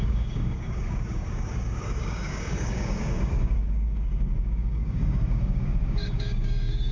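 Three-wheeler goods carrier's engine running in slow stop-and-go traffic, a steady low rumble heard from the driver's seat. A higher tone sounds for about a second, roughly five and a half seconds in.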